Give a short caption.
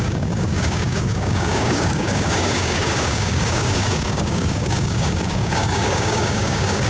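Freight trains passing close by at speed, the wagons rumbling and clattering over the rails throughout.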